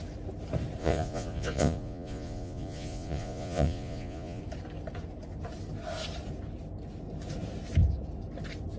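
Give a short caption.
Irregular taps, clicks and light knocks of gloved hands handling an iPad Pro 12.9 and its fabric Smart Keyboard Folio on a tabletop, as the tablet is lifted from the folio and set down, over a faint steady hum.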